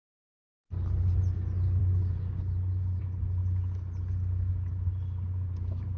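Outdoor background: a steady low rumble with a few short, high, falling bird chirps in the first couple of seconds. The sound cuts in abruptly about a second in, after dead silence.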